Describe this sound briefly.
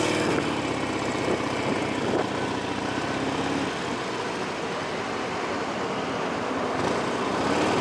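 Motorcycle engine running under a rush of wind noise on the microphone.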